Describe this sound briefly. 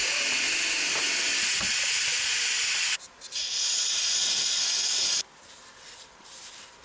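Compressed air hissing from an air tool held at the oil pan's drain hole, in two bursts.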